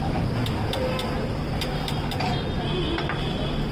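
Metal spatula tapping on a flat iron griddle (tawa), a run of sharp metallic clicks two or three to the second, then two louder clacks in quick succession about three seconds in, over a steady low hiss.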